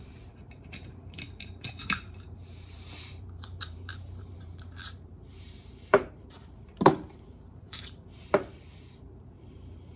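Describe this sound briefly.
Small metal motorcycle engine parts being handled and set against each other at a workbench: scattered light clicks and clinks.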